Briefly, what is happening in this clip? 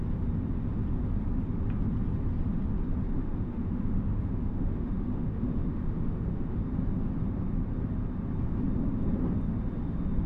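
Onboard running noise of a JR West 223 series 2000-subseries electric train motor car (Mitsubishi IGBT VVVF), travelling at a steady pace: a steady deep rumble of wheels on rail.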